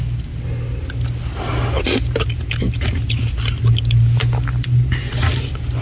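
A person chewing a mouthful of baked beans, with scattered soft mouth clicks and smacks, over a low steady hum.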